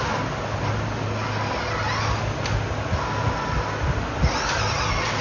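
Electric motor and gearbox of a radio-controlled scale truck whining up and down in pitch several times as it drives, with a few light knocks in the second half.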